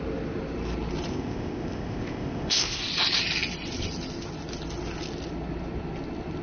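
Water spraying out of the open brass end of a Lefree expandable garden hose: a sudden loud burst about two and a half seconds in, then a spray that fades away over a couple of seconds. This is the hose being emptied after its first fill, part of the flush-and-expand routine for first use.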